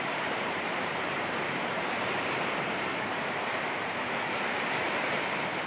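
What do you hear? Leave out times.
Heavy rain mixed with hail beating on corrugated metal roofs: a steady, dense hiss throughout.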